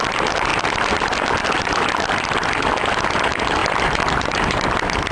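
Crowd applauding, a dense steady patter of claps that thins out near the end.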